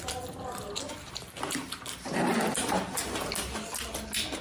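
Two people eating chow mein fast: faint chewing and noodle slurping with small clicks of forks on plates, and one louder muffled sound a little over two seconds in.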